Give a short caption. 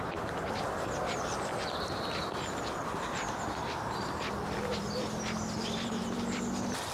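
Footsteps on a roadside pavement.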